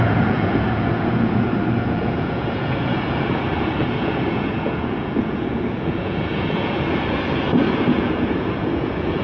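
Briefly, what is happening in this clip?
DB Intercity passenger coaches rolling past close by on a curved track: a steady wheel-on-rail rumble with an occasional click of wheels over rail joints.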